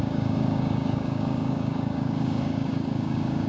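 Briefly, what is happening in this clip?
Ride-on lawn tractor engine running steadily at an even speed as the tractor drives across grass.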